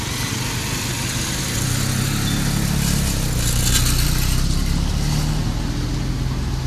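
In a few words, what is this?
vehicle engine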